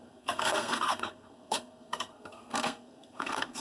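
A metal knife scraping and knocking against a disposable aluminium foil pan in a series of short strokes, as hot dogs and sausages stuck to the foil are pried loose and rolled over.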